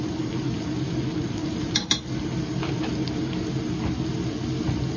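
A steady low mechanical hum, with two sharp clicks about two seconds in as a spoon taps against the spice jar while turmeric is added.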